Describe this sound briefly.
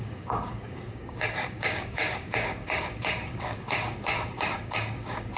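Kitchen knife chopping vegetables on a cutting board: a single knock.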